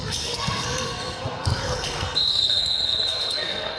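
Indoor basketball gym: voices, a basketball bouncing on the hardwood court, and a referee's whistle blown once, a steady high blast of about a second a little past halfway.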